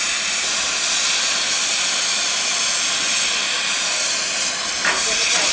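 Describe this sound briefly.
Oxy-fuel cutting torch hissing steadily as it cuts through the steel of a scrapped steam locomotive's cylinder block.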